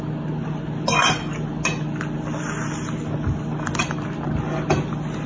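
A metal fork clinking and scraping against a ceramic plate of pasta a few separate times. The sharpest clink comes about a second in.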